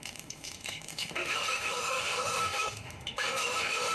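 Metal ladle scraping around the inside of a steel wok to spread oil: a few light clinks, then two long ringing scrapes of about a second and a half each.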